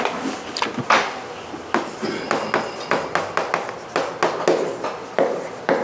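Chalk striking and scraping on a chalkboard as an equation is written: a run of quick, sharp, irregular clicks, about three or four a second, from about two seconds in. Before it, a felt board eraser is rubbed across the board in a couple of short swipes.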